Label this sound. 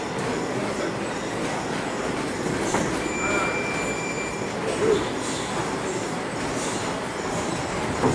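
gym ambience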